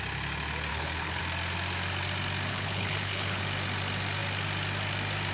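Heavy truck engine running steadily under load, its pitch lifting a little at the start, as it hauls an overturned tractor upright on a rope.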